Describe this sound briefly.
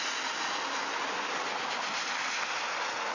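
Vehicles passing close by on the road.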